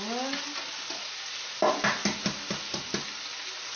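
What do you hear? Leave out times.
Sausage and diced potatoes frying in a pan with a steady high sizzle.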